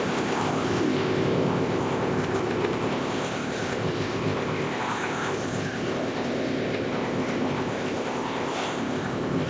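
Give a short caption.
A field of B-Modified dirt-track race cars racing, their V8 engines revving up and down through the turns as they go round. Several engines overlap continuously, one car passing close by.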